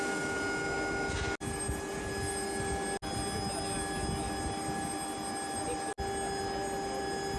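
Metal-workshop machinery running with a steady drone and several steady tones, broken by abrupt cuts about one and a half, three and six seconds in.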